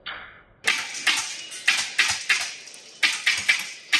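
Wolverine HPA airsoft shotgun firing a rapid, irregular string of sharp shots, about four a second, starting about a second in, after a couple of duller, muffled knocks.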